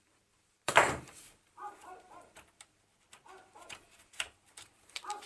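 Small screw squeaking in short chirps and clicking as it is worked loose from a carpet sweeper's plastic end cap, with a brief loud knock about half a second in.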